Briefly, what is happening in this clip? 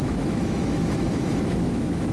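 Airbus A319 cabin noise during approach, heard from a window seat over the wing: a steady low rumble of jet engines and airflow.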